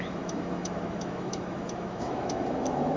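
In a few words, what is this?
turn signal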